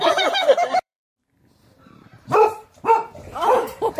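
A dog barking and yipping in several short, separate barks, starting after a brief cut to silence.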